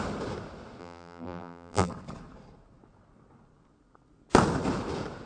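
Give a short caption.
Jekyll & Hyde consumer aerial firework firing a series of shots that burst overhead.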